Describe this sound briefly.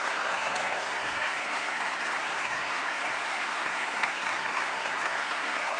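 Audience applauding steadily at the close of a soprano aria, with a few voices calling out from the crowd now and then.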